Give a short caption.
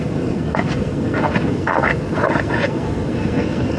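A steady low rumble under scattered taps and scrapes of bread being cut and handled on a steel plate.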